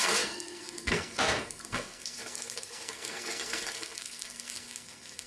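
Metal baking pan scraping and knocking against the oven rack as it is pulled out of the oven, with sharp clanks about one and two seconds in, then a faint steady sizzle of hot fat in the pan of baked meatballs over a low hum.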